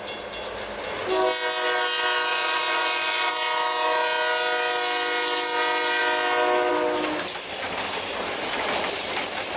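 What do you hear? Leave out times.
Diesel freight locomotive's multi-chime air horn sounding two blasts.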